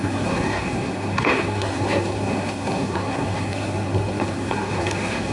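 Thick sugar syrup topping simmering in a pot at the thread stage, with faint scattered bubbling pops and stirring, over a low steady hum. A single sharp metallic clink rings out about one and a half seconds in and is the loudest sound.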